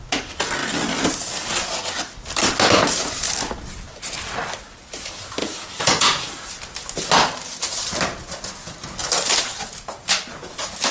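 Cardboard shipping box being cut open with a knife: the blade scraping and slicing through packing tape, then the cardboard flaps pulled open, with irregular scrapes, crinkles and knocks of cardboard.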